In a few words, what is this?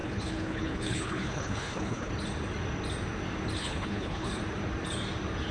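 bird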